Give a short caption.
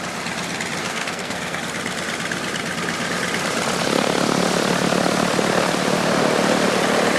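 North American T-28 Trojan's radial piston engine running steadily at taxi power.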